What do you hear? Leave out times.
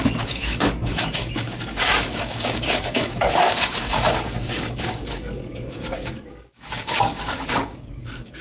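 Craft knife cutting through a sheet of white foam board: scattered short scraping, tearing strokes.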